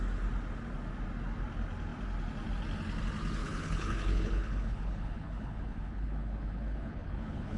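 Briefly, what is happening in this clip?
Steady city road traffic: a low rumble of cars, with vehicles passing.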